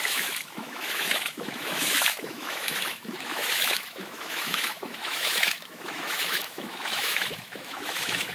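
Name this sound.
footsteps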